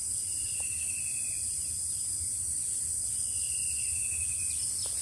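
Steady high-pitched insect chorus, with a thin, slightly falling call about a second long repeating every few seconds.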